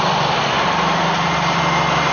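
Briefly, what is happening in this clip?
Two Class 218 diesel-hydraulic locomotives with MTU 12V 956 TB11 V12 engines, working together at full power to accelerate a heavy car-shuttle train, run with a loud engine drone and a high whine.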